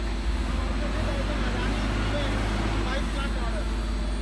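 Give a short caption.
Conveyor and bagging machinery running in a bulk urea handling plant: a steady low hum under a rushing noise.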